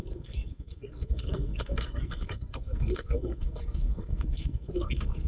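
Lamb and onions grilling on a wire mesh grill, with fat crackling and popping in short, irregular clicks.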